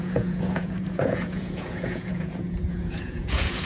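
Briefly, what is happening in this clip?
Tissue paper and a cardboard box rustling and crinkling as hands rummage through a gift box, with scattered light knocks. A steady low hum runs underneath.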